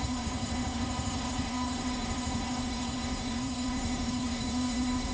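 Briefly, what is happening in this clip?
Steady electrical hum with a faint hiss, unchanging throughout. The soundtrack of a silent newsreel holds no sound of the boats or the sea.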